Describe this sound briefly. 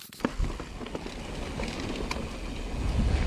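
Mountain bike riding down a rough trail: tyres on loose stones and gravel, with frequent small clicks and rattles from the bike.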